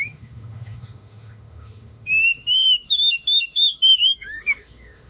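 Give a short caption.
Male oriental magpie-robin singing.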